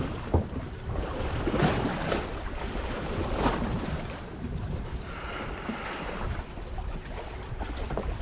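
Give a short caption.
Wind buffeting the microphone and choppy waves slapping against a small flat-bottom boat's hull.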